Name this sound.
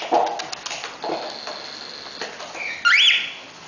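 cockatiel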